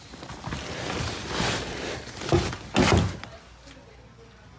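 Rustling of someone moving about and handling things, then a sharp knock about two and a half seconds in and a louder cluster of thumps about three seconds in, on wooden floorboards.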